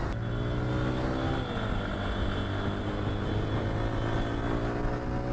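TVS Raider 125 single-cylinder motorcycle engine heard from the rider's seat, cruising at steady revs with a brief dip in pitch about one and a half seconds in.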